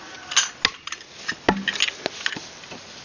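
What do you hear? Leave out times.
Hatchet chopping thin wooden sticks laid across a tree-stump chopping block: a series of sharp chops at irregular intervals.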